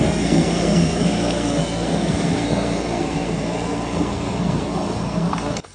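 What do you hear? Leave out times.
Small outboard boat motor running.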